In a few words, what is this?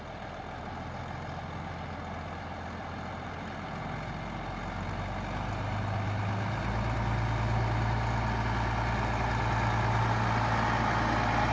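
truck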